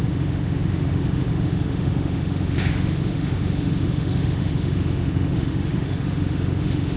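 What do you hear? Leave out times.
Outdoor background sound.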